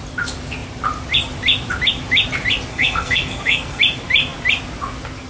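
A small songbird sings a fast run of about eleven matching whistled notes, roughly three a second, each sliding downward. The run starts about a second in and stops near the end. Softer, lower chirps are scattered around it.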